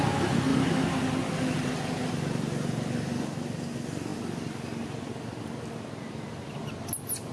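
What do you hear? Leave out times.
A motor vehicle passing.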